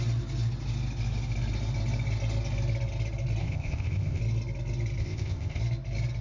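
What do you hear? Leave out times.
The 351 Windsor V8 in a 1968 Ford Falcon Sports Coupe idling steadily, with a deep, continuous low rumble.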